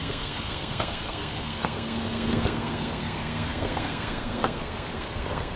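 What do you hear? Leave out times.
Steady outdoor background of distant road traffic, with insects droning at one steady high pitch and a few faint clicks.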